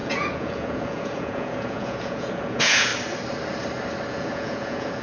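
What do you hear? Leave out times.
Steady running noise of a tram heard from inside the passenger cabin, with a faint steady tone.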